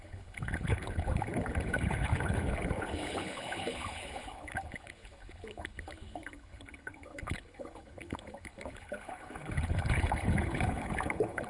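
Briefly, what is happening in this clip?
A scuba diver breathing through a regulator, heard underwater.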